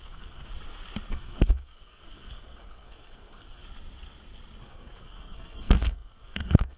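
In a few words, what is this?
wind noise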